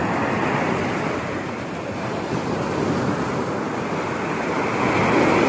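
Surf breaking on a sandy beach, a continuous rush of waves that swells louder near the end.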